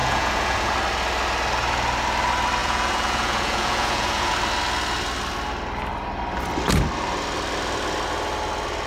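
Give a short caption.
Honda Acty kei truck's small engine idling steadily.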